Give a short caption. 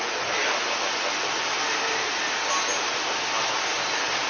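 Steady room noise of a large hall with amplified microphones.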